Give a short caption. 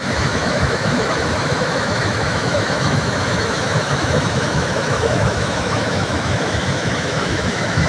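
Steady rushing of a small waterfall and beck in spate, brown floodwater pouring over limestone ledges into a swollen river.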